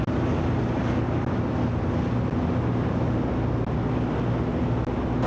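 Wind rushing over the microphone along with sea noise at open water, over a steady low mechanical hum. Just before the end the noise changes abruptly and turns louder and harsher.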